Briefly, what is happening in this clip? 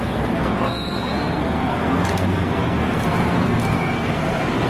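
Steady, loud roadside traffic noise from a busy city street, with a few faint light clicks.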